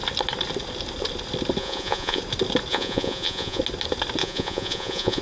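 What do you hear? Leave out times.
Underwater reef recording: a dense, irregular crackle of sharp clicks, a few single clicks louder than the rest, over a steady faint hiss with a thin high tone.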